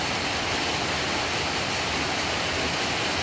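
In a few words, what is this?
rain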